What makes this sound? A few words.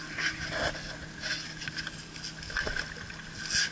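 water splash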